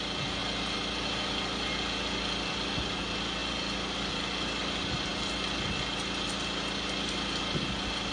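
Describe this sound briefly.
A steady motor hum runs throughout.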